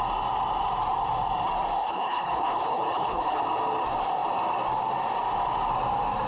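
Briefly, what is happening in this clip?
1/16-scale Heng Long T-90 RC tank driving, its electric drive motors and gearboxes whining steadily, with the pitch shifting slightly as it manoeuvres.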